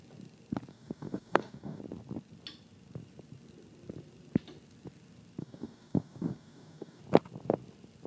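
Irregular soft thumps and clicks, a few sharper knocks among them, the loudest near the end.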